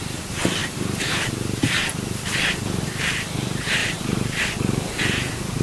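Domestic cat purring steadily while a grooming brush is drawn through its fur, a soft scratchy swish of the bristles repeating a little less than twice a second.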